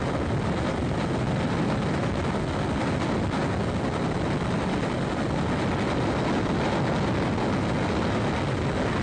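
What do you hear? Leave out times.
Steady rush of freefall wind over a helmet camera's microphone during a skydive, loud and unbroken.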